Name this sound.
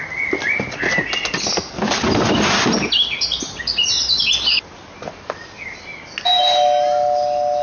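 birds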